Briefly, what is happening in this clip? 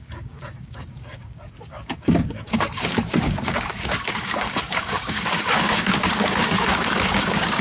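Siberian husky pawing and splashing in rainwater inside a plastic storage tub: sloshing water in long bursts, with two short pauses.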